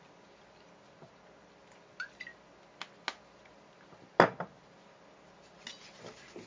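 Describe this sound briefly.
Silicone spatula stirring and scraping a thick miso dressing around a stainless steel bowl.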